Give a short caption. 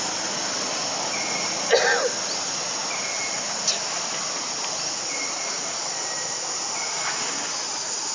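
Steady, high-pitched chorus of insects in the trees.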